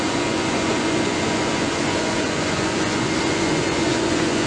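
Steady hum of a CNC turning centre running, with a constant low tone under an even machine noise.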